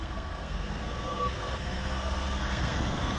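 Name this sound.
wind noise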